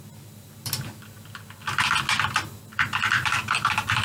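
Typing on a computer keyboard: a lone click about a second in, then quick runs of keystrokes from about two seconds in.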